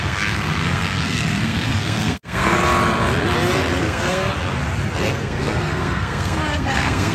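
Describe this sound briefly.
Several motocross dirt bikes racing around the track, their engines revving up and down as the riders accelerate and back off for corners and jumps, with voices in the background.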